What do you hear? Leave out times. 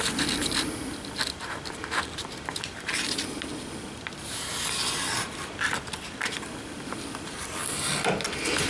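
Crinkling and rustling of a plastic dry-film solder mask sheet as it is handled and cut with a hobby knife, with scratchy cutting strokes and a few sharp clicks.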